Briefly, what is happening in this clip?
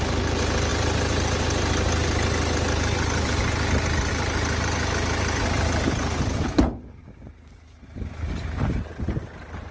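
Kia Sportage's 1.7-litre CRDi turbo-diesel four-cylinder engine idling steadily, heard up close with the bonnet open.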